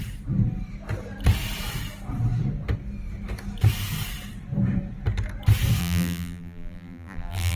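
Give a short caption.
Cordless electric screwdriver turning the screws in the base of a robot vacuum.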